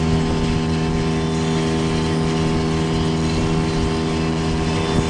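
Outboard motor on a small aluminium boat running under way at a steady speed, its pitch holding constant.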